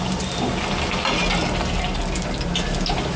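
Poori deep-frying in hot oil in a kadhai: a faint, low sizzle with a few scattered crackles and pops.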